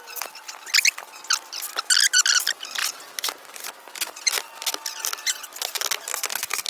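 Scattered light clicks, ticks and brief plastic squeaks as screws are fitted around a plastic underbody pan and the pan is handled.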